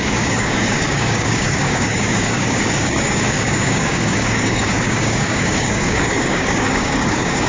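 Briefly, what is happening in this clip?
Steady running noise of a train on the move, a constant rumble mixed with wind rushing past the microphone held out beside the carriage, unchanging throughout.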